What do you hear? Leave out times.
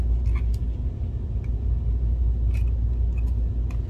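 Steady low rumble throughout, with a few faint clicks and taps from a plastic blower fan housing being handled and prised at.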